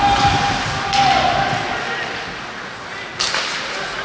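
Ice hockey play on a rink: skate blades scraping the ice, with two sharp cracks of stick and puck, one about a second in and one near the end.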